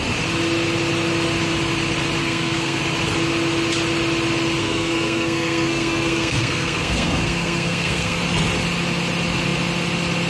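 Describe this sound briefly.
Rear-loading garbage compactor truck running its hydraulic packer: the engine is held at raised revs with a steady drone and whine.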